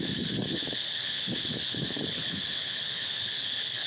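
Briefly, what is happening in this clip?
A steady, high insect chorus drones throughout.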